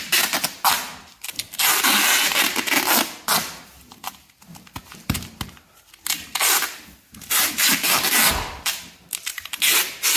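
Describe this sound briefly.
Duct tape being pulled off the roll in a series of short, irregular rasping strips as it is wound around a horse's poulticed hoof.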